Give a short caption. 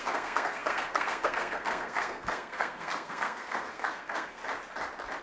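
Audience applauding.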